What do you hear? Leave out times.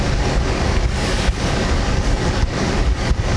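Steady low rumble and hiss of wind buffeting the microphone through an open car window, over a car idling.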